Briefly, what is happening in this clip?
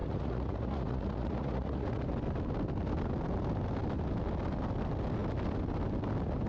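Porsche 718 Boxster GTS at track speed, heard onboard: heavy wind buffeting on the microphone over road roar.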